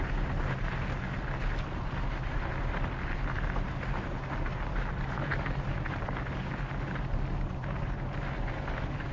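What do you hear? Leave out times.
Steady wind noise on the microphone of a mountain bike rider's camera, with the tyres rolling over a dirt and gravel trail.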